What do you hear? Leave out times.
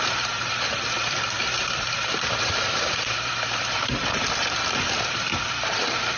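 Plastic zip-top bag of frozen peas crinkling and rustling as it is opened and peas are shaken out, with scattered small clicks, over a steady mechanical hum.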